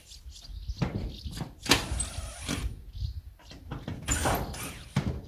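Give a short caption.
Several short bursts of a cordless drill backing roofing screws out of old corrugated steel roof sheets, with knocks and scrapes between them.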